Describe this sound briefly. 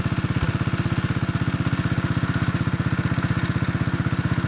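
Kohler K91 single-cylinder four-horsepower engine on a 1957 Wheel Horse RJ-35 running steadily, driving the belt and variable speed pulley.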